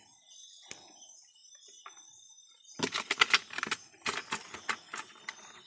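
Quick run of taps and rattles starting about three seconds in, as a freshly caught freshwater shrimp is put into a plastic basin holding the catch.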